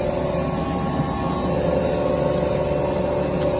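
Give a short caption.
Vacuum pump of a VC999 K6 chamber vacuum-packaging machine running with a steady, even hum.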